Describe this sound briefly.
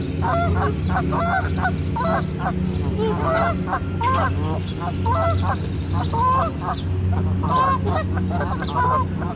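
A flock of Canada geese honking, many short calls in quick succession and overlapping, over a steady low hum.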